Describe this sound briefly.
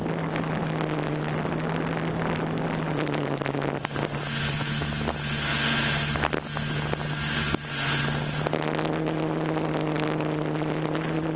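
Small multicopter drone's electric motors and propellers whirring steadily, with wind rushing over its microphone.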